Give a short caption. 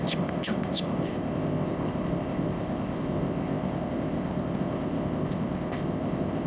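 Steady low hum with a few light, sharp clicks.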